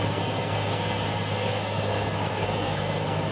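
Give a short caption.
International Harvester TD-40B crawler dozer's diesel engine running steadily under load as the machine pushes a pile of gravel through shallow river water.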